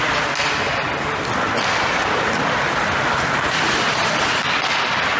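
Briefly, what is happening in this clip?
Ice hockey play in an arena: steady scraping of skates on the ice with several sharp cracks of sticks and puck over the hall's ambience.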